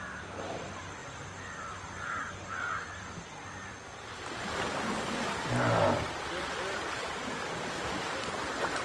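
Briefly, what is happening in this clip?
Outdoor ambience.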